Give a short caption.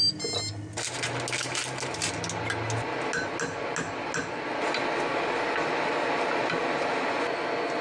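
Ingredients and utensils knocking against a ceramic pot of broth on an induction hob.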